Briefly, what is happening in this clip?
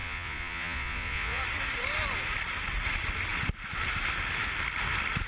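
Snow shovel sliding fast down a snow run: a steady rush of wind on the microphone and the blade scraping over the snow.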